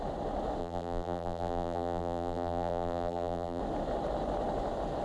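Vincent Black Lightning's 998 cc V-twin engine running at speed, a steady loud drone.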